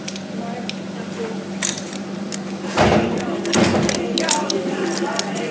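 Lego pieces being handled: scattered small plastic clicks and a louder thump about two and a half seconds in, over a steady low hum, with people talking in the background.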